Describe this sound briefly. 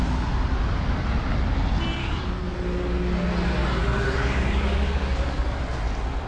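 Busy street traffic of motor tuk-tuks and cars.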